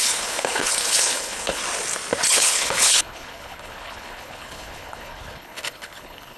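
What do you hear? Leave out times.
Outdoor riverside ambience with a steady rush of flowing water.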